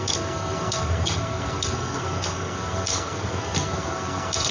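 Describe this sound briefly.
Stick (arc) welding on thin sheet steel: many brief sputtering crackles from arc strikes and short tack welds.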